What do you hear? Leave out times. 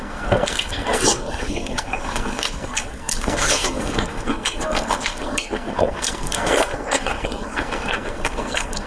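Close-miked eating sounds: a person chewing food in sauce, with wet, sticky mouth clicks and smacks and occasional bites, irregular throughout.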